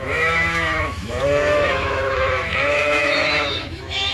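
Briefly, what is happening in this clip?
Many lambs bleating over and over in a crowded pen, their calls overlapping, with a steady low rumble underneath.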